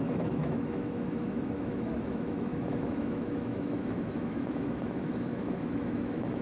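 Steady low hum of a Tobu 30000 series electric train standing at the platform, with a faint high-pitched tone over it and a few light knocks.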